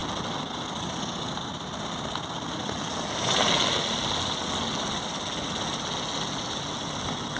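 Helicopter flying overhead: a steady engine and rotor noise that grows louder for a moment a little past halfway.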